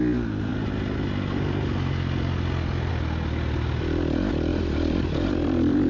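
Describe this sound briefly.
KTM 250 XC-F dirt bike's four-stroke single-cylinder engine racing off-road, its revs rising and falling repeatedly under throttle.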